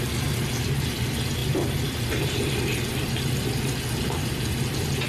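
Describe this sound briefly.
Bathroom sink tap running steadily into the basin.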